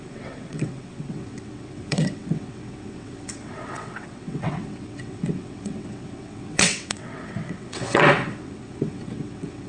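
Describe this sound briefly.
Scattered small clicks and taps of hands working on a small circuit board with side cutters.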